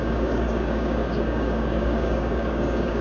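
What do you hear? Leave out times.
Steady background hiss with a low electrical hum and a faint constant tone, and no distinct event.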